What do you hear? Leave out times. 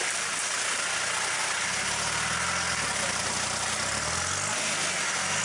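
Land Rover Defender off-roader's engine working at low speed as it crawls over rocks through a stream bed.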